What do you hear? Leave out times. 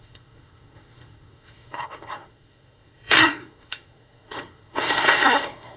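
Small chromed metal calendar parts handled on a wooden tabletop: a few light taps.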